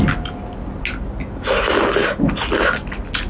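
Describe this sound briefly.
Close-miked wet chewing and lip-smacking of braised octopus tentacle, with many small sharp mouth clicks.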